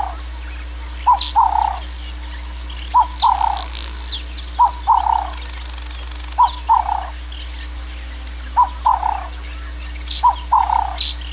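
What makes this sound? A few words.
frog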